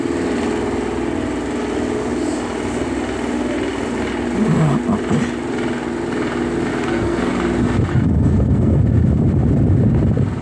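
Electric hair clippers running with a steady buzz, louder for about two seconds near the end.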